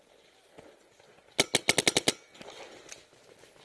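A paintball marker, a Planet Eclipse Ego09, firing a rapid burst of about eight shots in well under a second, about one and a half seconds in.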